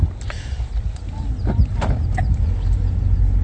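Chili peppers being picked by hand: a handful of short, sharp snaps and rustles from the plants, over a steady low rumble.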